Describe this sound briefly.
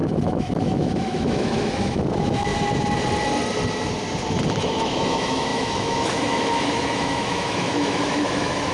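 Southern Class 377 Electrostar electric multiple unit passing underneath.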